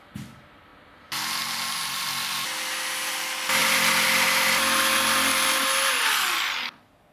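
Electric jigsaw starting up and sawing along the edge of a laminate floor plank, trimming the tongue off a first-row plank. It gets louder partway through, then winds down and stops about a second before the end.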